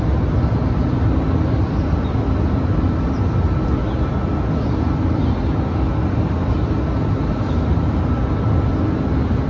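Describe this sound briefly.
Steady low rumble of outdoor city background noise, with a faint hum that fades in and out; no bells ring.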